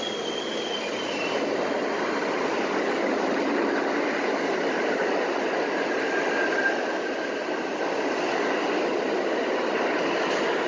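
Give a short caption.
New York City subway train of R68 cars running through the station.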